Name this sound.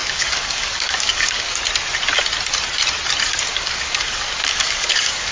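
woodworm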